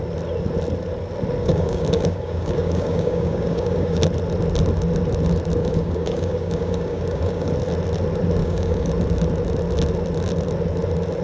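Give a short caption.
Steady wind and road noise from a bicycle ridden at about 25–28 km/h, as picked up by an action camera riding on the bike, with a constant low hum and scattered faint ticks.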